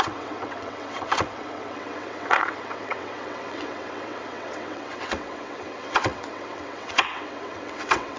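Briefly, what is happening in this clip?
Kitchen knife chopping taro on a wooden cutting board.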